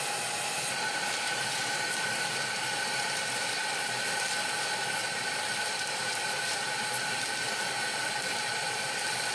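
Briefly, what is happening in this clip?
Gas burner flame hissing steadily.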